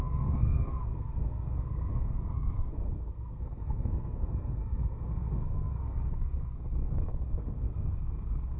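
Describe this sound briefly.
Motorcycle engine running under a camera mounted on the bike as it rides slowly, its revs rising and falling several times over a heavy low rumble.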